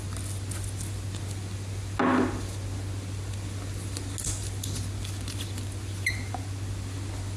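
Small cosmetic bottles being handled and uncapped: a sharp plastic-and-glass clack about two seconds in, then a few light clicks and a short ringing tick, over a faint steady low hum.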